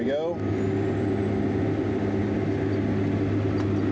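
John Deere 9420 four-wheel-drive tractor's six-cylinder diesel heard from inside the cab, taking up load as it is put into gear with a seven-shank ripper still in the ground and no clutch used. About half a second in a deeper engine note comes in and holds steady, while a faint high whine rises slowly.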